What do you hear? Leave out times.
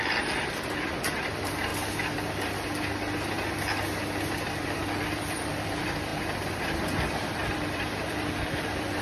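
Drill press running as its bit cuts into a metal block, with a steady motor hum.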